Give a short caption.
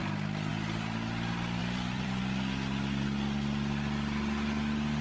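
Diesel tractor engines at a tractor tug-of-war, led by the modified Swaraj 855 in front.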